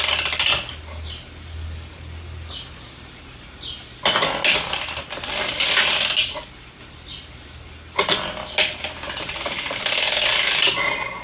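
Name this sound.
sock knitting machine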